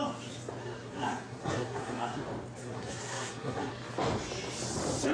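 Indistinct voices and shouts in a hall, getting louder and busier in the second half, over a steady low hum.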